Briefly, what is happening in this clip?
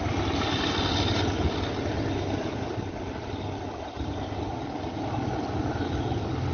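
Train coaches rolling along the rails, a steady rumble of wheels on track with a low hum under it.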